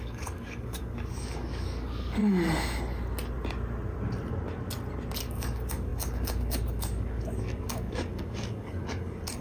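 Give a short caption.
Close-up chewing of a mouthful of beef biryani, with wet lip smacks and small mouth clicks throughout.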